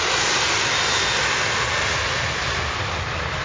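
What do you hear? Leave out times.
Saab 2000 turboprop airliner's two Allison AE2100A engines and six-bladed propellers running as it taxis, a steady loud engine drone.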